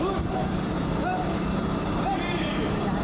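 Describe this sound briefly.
Steady low hum of city traffic with scattered voices of a crowd of onlookers.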